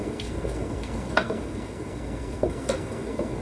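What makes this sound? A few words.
stirring pot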